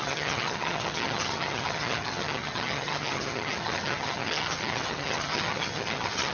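Mahjong tiles clicking and clacking on an automatic mahjong table as players draw and discard, a busy run of light clicks with a few sharper clacks later on and near the end, over a low steady hum.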